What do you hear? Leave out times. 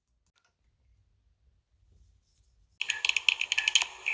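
Paper doll pieces being handled.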